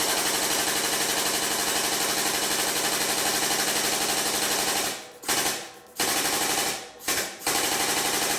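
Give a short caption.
Hydraulic pump driving a tube bender's cylinder through a bend, a loud steady fast-pulsing chatter.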